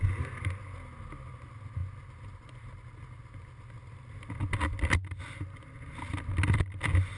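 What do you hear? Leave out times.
Snowmobile engine running.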